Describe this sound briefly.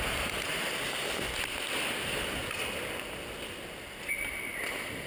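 Ice hockey skates scraping and carving on the ice, with sharp clacks of sticks on the puck or ice.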